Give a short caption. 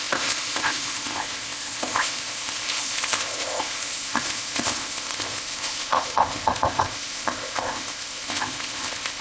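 Small shrimp and onion sizzling in a nonstick frying pan while a plastic slotted spatula stirs and scrapes through them.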